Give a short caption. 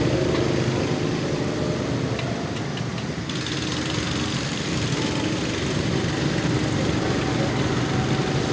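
Amusement ride machinery running steadily as the dinosaur cars spin past: a motor's hum under a rushing noise.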